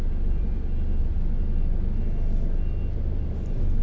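Heavy diesel truck engine rumbling low and steady while moving slowly, with faint short high beeps from reversing alarms recurring about once a second.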